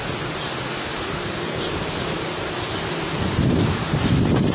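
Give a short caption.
Steady, even buzz of a swarm of insects around the trees, with a few brief louder rushes scattered through it.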